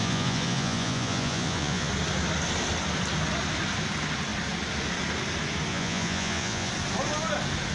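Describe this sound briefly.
Steady heavy rain and wind noise, with vehicle engines running and passing slowly on the wet road.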